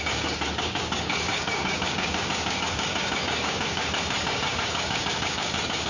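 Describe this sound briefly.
LiuGong crawler excavator's diesel engine running.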